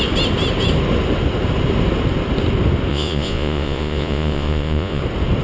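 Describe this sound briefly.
Low rushing wind and road noise from a moving bicycle.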